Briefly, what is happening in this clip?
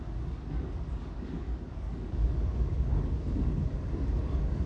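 Amtrak Acela train running, heard inside the passenger car.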